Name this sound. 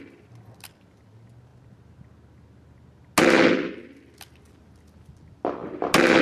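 revolver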